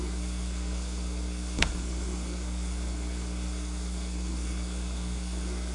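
Steady low electrical hum with hiss, and a single sharp click about one and a half seconds in.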